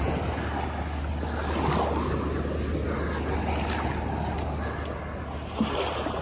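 Small waves lapping and washing on a sandy shore, swelling twice, about one and a half seconds in and near the end, over a steady low rumble of wind on the microphone.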